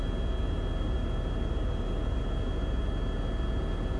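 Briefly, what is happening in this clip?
Tour helicopter's engine and rotor noise heard from inside the cabin: a loud, steady low rumble with a constant whine over it.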